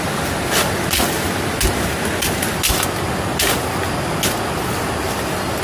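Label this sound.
knocks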